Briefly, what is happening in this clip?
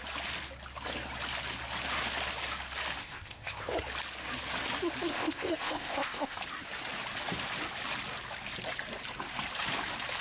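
A dog splashing and stomping in the water of a plastic kiddie pool.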